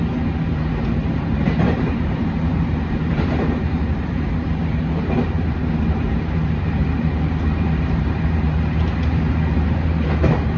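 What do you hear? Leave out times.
Cabin sound of a JR West 207 series electric commuter train with Mitsubishi IGBT inverters running along the line: a steady low rumble of wheels on rail, with a few irregular clacks over rail joints.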